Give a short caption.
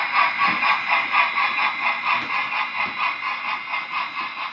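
O scale model train running.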